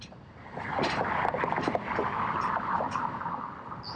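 A car overtaking close by on an urban avenue: its tyre and engine noise swells up about a second in, stays loud for about two and a half seconds, then fades.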